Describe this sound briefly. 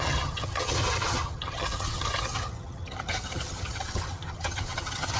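An old 4 lb Kidde ABC dry-chemical fire extinguisher with a plastic handle discharging.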